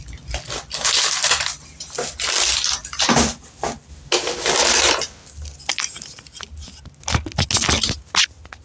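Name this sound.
paper bag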